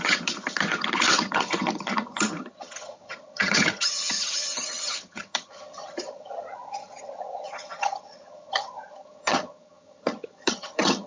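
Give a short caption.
Small parts and tools being handled.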